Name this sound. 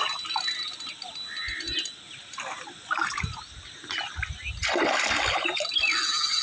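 fish splash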